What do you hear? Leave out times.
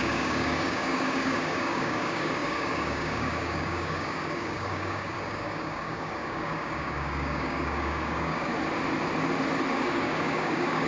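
Alstom NS-16 rubber-tyred metro train pulling away.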